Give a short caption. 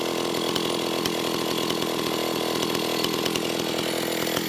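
Stihl 041 Farm Boss two-stroke chainsaw revved in two quick blips.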